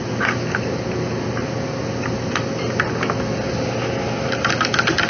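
A few scattered light clicks as a USB plug and hub are handled, then a quick run of keystrokes on a computer keyboard near the end, typing a short command.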